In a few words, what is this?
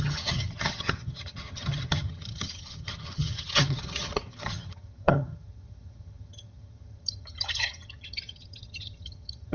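drink carton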